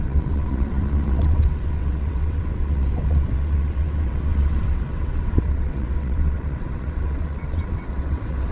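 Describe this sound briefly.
Chorus of periodical cicadas, a steady high-pitched buzz that swells and fades several times, heard from inside a moving car over the louder low rumble of engine and road noise.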